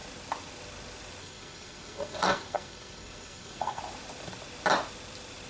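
Small clicks and two short knocks, about two and a half seconds apart, as the white-gold Cartier Astro Love ring, folded into a sphere, is handled and set down on the table.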